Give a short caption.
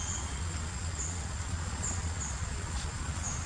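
Insects chirping in the background.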